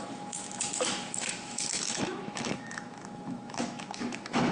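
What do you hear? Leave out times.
A child's fingers handling a plastic surprise egg.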